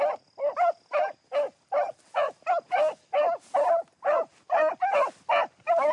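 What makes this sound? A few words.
dog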